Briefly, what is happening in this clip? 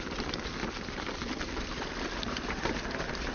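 Mountain bike riding down a wet, stony singletrack: steady tyre and trail noise with many small clatters and knocks from the bike.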